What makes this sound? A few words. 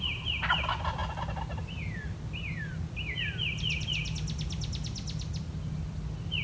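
turkey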